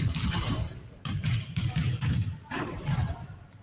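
Basketballs bouncing on a hardwood gym floor, several dribbled at once in quick irregular thumps, with a few short high-pitched squeaks.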